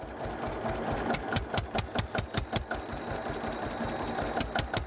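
Old tractor engine running, with sharp exhaust beats at about five a second that come in two spells, a steadier running sound in between.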